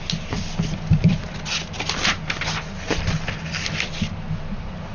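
Rustling and light clicks of small objects being handled at a desk close to the microphone, stopping about four seconds in.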